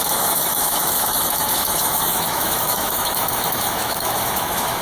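Elderberry tincture and berry mash poured from a plastic pitcher into a mesh press bag in a stainless steel press cylinder: a steady rush of liquid.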